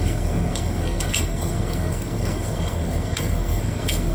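Close-up eating sounds as spicy crayfish tails are peeled and chewed: a few scattered small wet clicks and mouth smacks over a steady low hum.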